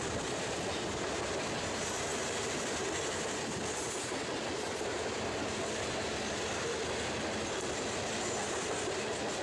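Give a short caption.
Hopper cars of a Norfolk Southern coal train rolling past close by, their steel wheels clattering steadily on the rails. A high hiss swells and fades a few times over the run.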